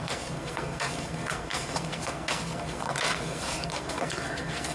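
A deck of tarot cards being shuffled by hand: irregular soft card slaps and flicks, about two a second, with a brief rustle a little after three seconds.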